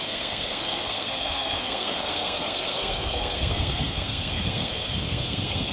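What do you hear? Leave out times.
Cicadas calling in a loud chorus of rapid, even pulses.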